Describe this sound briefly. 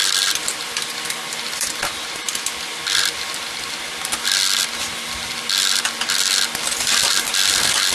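Bicycle workshop handling on a 1993 Trek Antelope 830's front derailleur and cable.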